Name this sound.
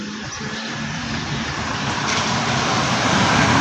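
vehicle engine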